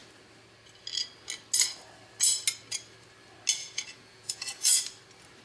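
Flat hot-rolled steel bumper bars clinking and knocking against each other as they are picked up and handled: about ten sharp metal clinks at irregular intervals, the loudest about five seconds in, over a faint steady hum.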